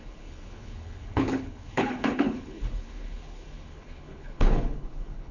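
Handling knocks and clatter of a plastic toiletry bucket and its contents in a small tiled bathroom. There are several sharp knocks in a cluster about a second in, and the loudest single knock comes near the end, over a steady background hiss.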